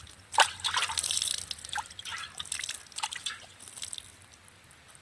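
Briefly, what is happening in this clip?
Hands rinsing in a steel pot of water: irregular splashes and drips as water is scooped and runs off the fingers back into the pot.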